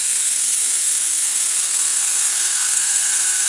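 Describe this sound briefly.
Hand hammer striking a hot steel graver blank on an anvil, many quick metallic strikes over a steady low rushing noise.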